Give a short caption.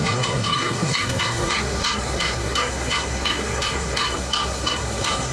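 Cargo ship's deck crane machinery running steadily, a loud hiss with a constant tone and fast, even pulsing.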